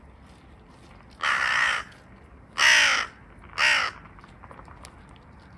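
Hooded crow cawing three times, starting about one and a half seconds in, each call a little over a second apart. The first and second calls are about half a second long and the third is shorter.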